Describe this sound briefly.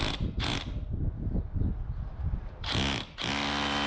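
Power drill running in repeated bursts against a pebbledash masonry wall, its motor whine rising and falling in pitch as it speeds up and slows.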